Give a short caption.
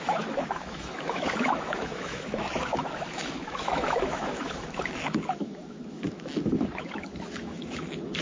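Kayak being paddled through water.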